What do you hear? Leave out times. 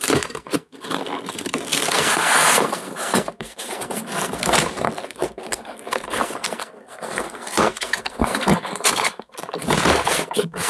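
Cardboard toy packaging being handled, with scraping, rustling and clicks as the box is opened.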